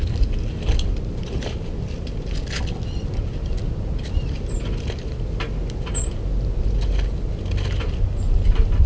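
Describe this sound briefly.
Birds pecking and picking at seed on a snowy porch rail close to the microphone: a scatter of sharp taps and clicks.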